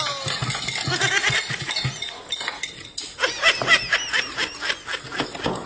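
A falling, pitched comic tone at the start, then a quick run of high-pitched laughs at about five a second, over the clink of chopsticks on ceramic bowls and plates.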